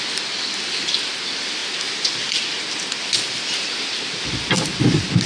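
Light rain falling, a steady hiss with scattered drops ticking; near the end, a run of low thumps and knocks.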